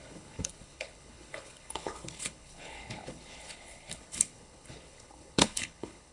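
A big mass of mixed slime being squeezed and stretched by hand, giving faint sticky crackles and small pops, the loudest a little over five and a half seconds in.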